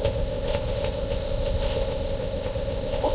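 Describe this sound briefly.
Steady high-pitched chorus of insects in tropical forest.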